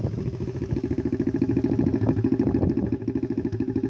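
Small dirt bike engine idling steadily close by, an even rapid putter.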